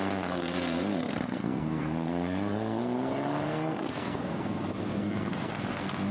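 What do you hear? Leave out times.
Mitsubishi Lancer Evo IX rally car's turbocharged 2.0-litre four-cylinder engine under hard acceleration. It revs up through the gears several times, its pitch climbing and dropping back at each shift.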